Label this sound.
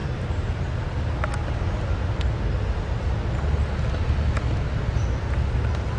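background noise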